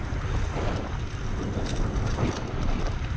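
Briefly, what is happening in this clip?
Wind rushing over the camera microphone over the running noise of a Trek Remedy 7 full-suspension mountain bike descending a trail, with frequent short knocks and rattles from the bike over rough ground.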